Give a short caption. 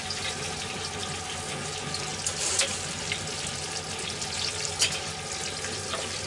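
Food deep-frying in hot oil: a steady sizzle with scattered sharp pops.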